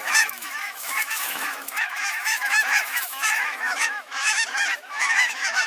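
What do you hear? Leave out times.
A large flock of geese flying overhead, many birds calling at once in a dense, unbroken clamour of overlapping honks.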